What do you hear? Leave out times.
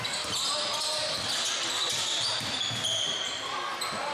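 Basketball game sound in a large echoing gym: crowd voices and shouts, a basketball bouncing on the hardwood, and many short sneaker squeaks.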